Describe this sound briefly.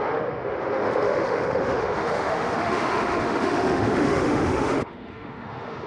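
Jet engines of a four-ship formation of F-16 fighters taking off and passing low overhead: a loud rushing jet noise that swells.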